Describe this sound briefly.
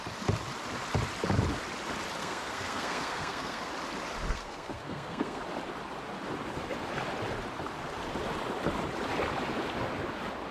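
Steady rush of moving river water around a kayak, with a few brief louder hits.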